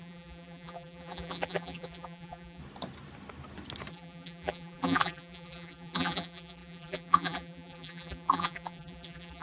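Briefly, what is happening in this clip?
An ink bottle turned upside down in a Canon G3411 printer's black ink tank inlet, gurgling as the ink drains into the tank.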